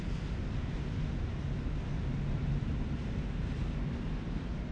Hohenzollernbrücke, Köln Deutz - bridge underpass, trains passing
Köln Deutz, under Hohenzollerbrücke, train bridge, drone of various passing-by trains
(Sony PCM D50, Primo EM172)